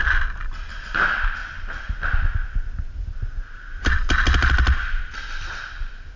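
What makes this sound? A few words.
paintball marker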